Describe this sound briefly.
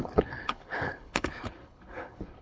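A person breathing hard in short gasps and sighs while scrambling up a steep rocky gully.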